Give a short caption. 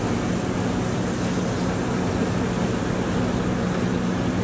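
Steady rushing noise of a commercial kitchen exhaust hood and gas range running, with a constant low hum.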